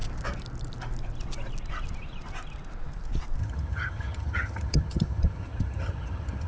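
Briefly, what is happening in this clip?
Footsteps of a walker and two Korean Jindo dogs on an asphalt path: irregular taps and scuffs, over a low rumble of camera handling.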